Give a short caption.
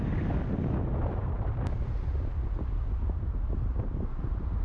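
Wind buffeting a camera mounted on the outside of a moving car, over the car's road noise: a loud, steady rush.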